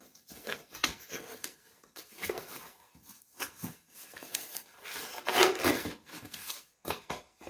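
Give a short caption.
Cardboard packaging being opened and handled by hand.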